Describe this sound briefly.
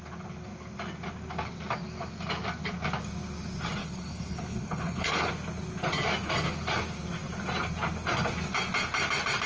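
Hydraulic rock breaker on a Tata Hitachi excavator hammering a rock face in bursts of rapid blows, over the steady hum of the excavator's diesel engine.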